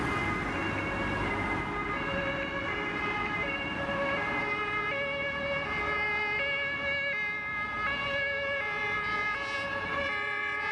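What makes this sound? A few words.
siren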